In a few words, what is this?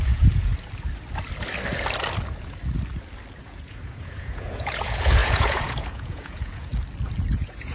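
sea waves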